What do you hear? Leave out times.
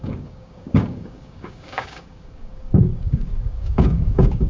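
Large plywood sheets being handled against a wooden shed and paving slabs: several sharp wooden knocks.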